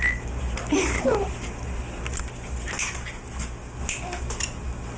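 Three sharp clicks or snaps in the second half, the first the loudest, with a baby's brief coo about a second in.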